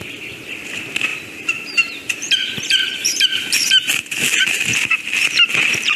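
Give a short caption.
Lesser spotted eagles calling at the nest.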